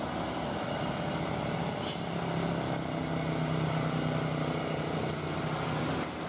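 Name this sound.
dump truck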